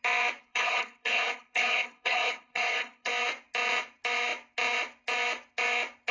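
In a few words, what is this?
fire alarm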